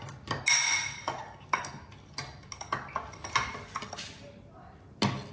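Metal spoon clinking against a glass bowl while stirring a thick flour, salt and water paint mixture: a string of irregular taps, some with a short glassy ring. The sharpest tap comes just under a second in, and another strong one near the end.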